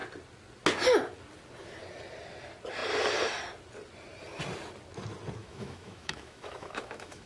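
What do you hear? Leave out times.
Small plastic toys and toy dishes being handled and set down on a wooden floor: scattered clicks and clatters with a few longer rustling scrapes.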